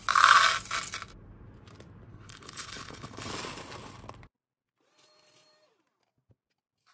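Small acrylic alphabet cube beads rattling as they are tipped out of a handheld bead vacuum's clear plastic canister into a plastic cup, in two pours, the first louder. Near silence from about four and a half seconds in.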